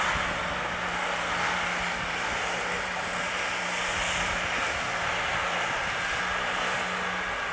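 Mitsubishi Pajero SUV engine running steadily as it drives through snow and slush: a constant low drone under an even hiss.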